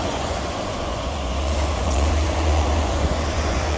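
Wind on the microphone: a steady low rumble under an even hiss of outdoor noise.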